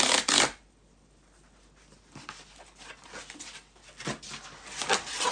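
A cardboard book mailer being torn open: a loud rip in the first second, then quieter rustling and scraping of cardboard and paper as it is handled and opened further.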